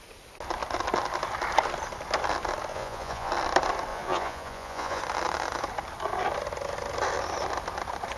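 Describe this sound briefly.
Water noise picked up by a submerged camera: faint hiss.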